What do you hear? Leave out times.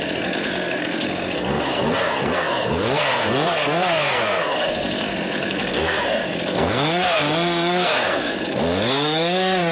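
Stihl MS261 C-M, a 50cc two-stroke chainsaw with stock muffler and bar, revved in quick blips.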